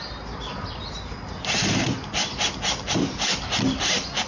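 Cordless drill driving a screw into the fan's plastic motor housing, run in short spurts about three times a second, starting about two seconds in after one longer run.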